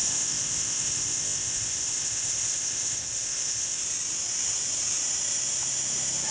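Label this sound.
cicada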